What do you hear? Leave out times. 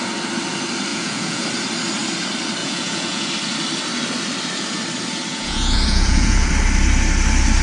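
Two Aérospatiale AS 350 Écureuil helicopters running on the ground with rotors turning: a steady turbine whine over rotor noise.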